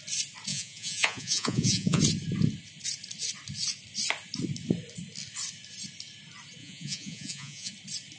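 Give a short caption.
Kitchen knife slicing through a red onion held in the hand.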